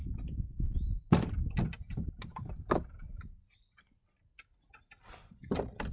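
Irregular wooden knocks and clunks as bowling pins and scrap-wood blocks are set down and moved about on a plywood pinsetter deck, over a low rumble. It goes quiet about three and a half seconds in, then the knocks and rumble start again near the end.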